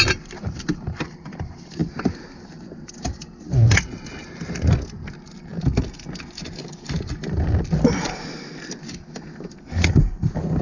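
Scattered clicks, light metal clinks and plastic clunks of hands working at a car battery in its compartment, pressing the battery down and handling the cable and its terminal clamp. The loudest knock comes near the end.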